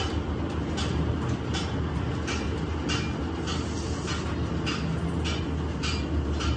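A machine running with a steady low drone, with a sharp tick repeating just under twice a second.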